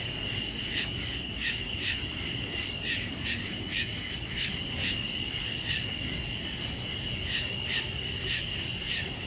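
Night insects calling: a steady high-pitched trill with sharper chirps breaking through about once or twice a second.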